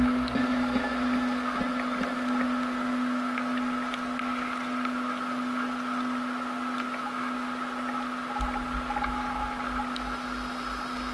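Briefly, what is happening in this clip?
Closing drone of a dark ambient instrumental track: long held low and high tones with scattered faint clicks.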